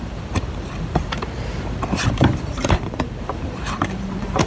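Pokémon trading cards being flipped through by hand: soft slides and light ticks of card against card, with one sharper snap about three seconds in.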